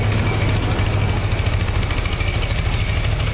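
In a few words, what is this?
street traffic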